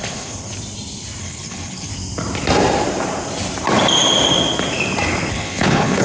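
Badminton rackets striking a shuttlecock in a rally, a sharp hit about every second from about two and a half seconds in, the loudest about three and a half seconds in, each ringing on in a large hall. A few short high squeaks, typical of shoes on the court floor, follow the loudest hit.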